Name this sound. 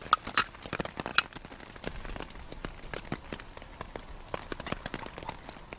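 rain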